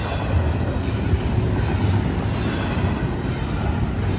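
Florida East Coast freight train's autorack and double-stack cars rolling past at speed, close by: a loud, steady rumble of steel wheels on rail.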